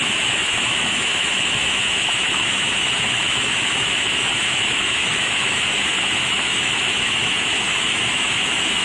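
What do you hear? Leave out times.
Mountain stream cascading over rocks in small falls: a loud, steady rush of water.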